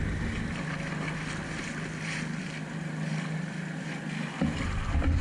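Small outboard motor pushing an inflatable dinghy, running at a steady hum with wind and water noise. A knock comes about four and a half seconds in, followed by heavier low wind rumble.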